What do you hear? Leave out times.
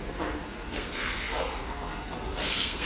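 Steady high-pitched whine.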